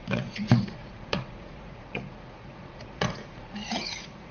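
A metal spoon knocking and clinking lightly against a Milo powder jar and a plastic measuring cup: about half a dozen scattered taps, the loudest under a second in, with a short scrape near the end.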